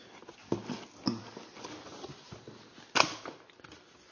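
Cardboard shipping box being opened by hand: flaps folded back and kraft packing paper rustled, with a few sharp knocks, the loudest about three seconds in.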